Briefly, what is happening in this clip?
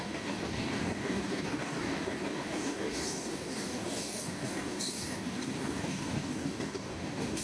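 High-sided freight cars of a CSX garbage train rolling past, a steady rumble of steel wheels on the rails.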